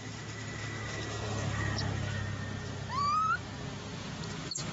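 A macaque's coo call: one rising, whistle-like note lasting about half a second, about three seconds in. A very short, high, falling chirp follows near the end.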